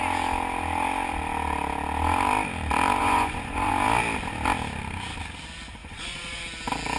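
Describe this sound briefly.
Onboard dirt bike engine revving hard as it pulls away and accelerates along a trail.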